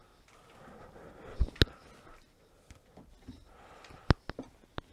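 A person sniffing and breathing close to the microphone, with sharp clicks and knocks: two about a second in and three more near the end.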